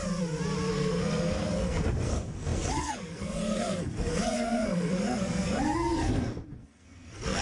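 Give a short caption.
Brushless motors of a 5-inch FPV racing quad (BOLD Clash 2306 2700KV) whining, their pitch rising and falling constantly with the throttle through turns and rolls.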